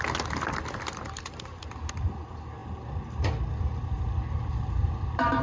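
Scattered applause from the stands dying away, leaving a low rumble and a single click. Near the end the front ensemble's marimbas begin playing a few pitched notes.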